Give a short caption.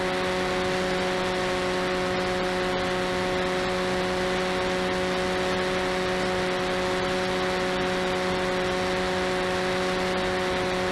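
RCTimer 5010 630KV brushless outrunner motor driving the delta wing's propeller at steady throttle, heard from the onboard camera: an even whine with several overtones that holds one pitch throughout. Under it runs a steady rush of wind.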